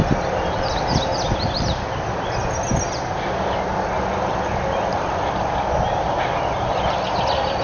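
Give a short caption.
Hoofbeats of a ridden horse moving around a soft sand arena, heard faintly from a distance over a steady outdoor background hiss, with birds chirping now and then.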